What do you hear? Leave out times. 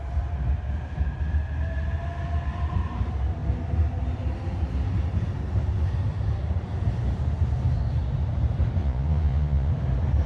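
JR E231-series electric train pulling away from a standstill: a rising motor whine as it speeds up, over a low rumble of wheels on rail that grows louder as the cars roll past.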